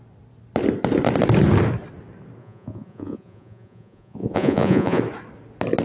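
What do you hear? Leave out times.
Fireworks going off in a show.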